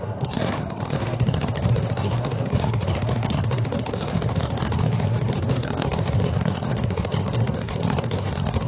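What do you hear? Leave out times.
Boosted V8 engine of a Mustang-bodied outlaw drag car idling loudly and steadily.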